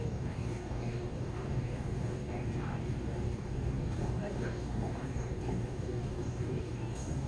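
Steady low mechanical hum of supermarket refrigerated freezer cases and store refrigeration, with faint voices.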